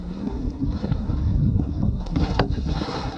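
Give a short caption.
Wind buffeting the microphone and water lapping against a small boat's hull.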